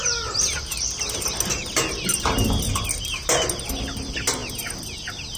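Many birds chirping and calling, short chirps overlapping one another, over a steady high hiss, with a few louder calls now and then.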